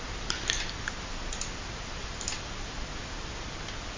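A few faint computer mouse clicks, spread out over several seconds of near silence.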